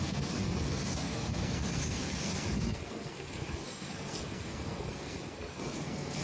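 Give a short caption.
City street traffic: car engines running and cars passing.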